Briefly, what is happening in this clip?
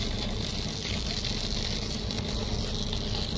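High-voltage electrical arc burning steadily, a loud buzzing hum with constant crackle and hiss.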